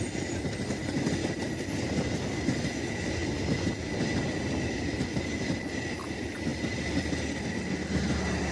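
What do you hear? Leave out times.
A diesel-hauled train passing at speed.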